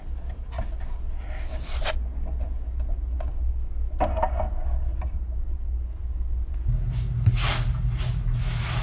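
Rustling, rubbing and small knocks of someone handling things close to the microphone, over a steady low hum. A louder run of rustling comes near the end.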